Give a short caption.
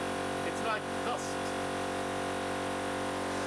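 Steady electric hum of a hydraulic press's motor and pump unit running without load.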